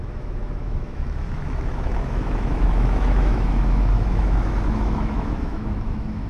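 A car passing slowly over cobblestones, its tyre and engine noise swelling to a peak about halfway through and then fading.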